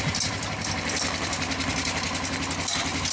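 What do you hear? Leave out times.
A small engine running steadily with an even, low hum, likely powering the pump or compressor that feeds the hoses going into the pit.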